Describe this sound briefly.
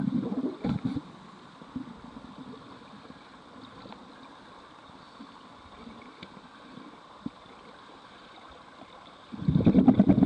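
Scuba divers' exhaled bubbles from their regulators, heard underwater.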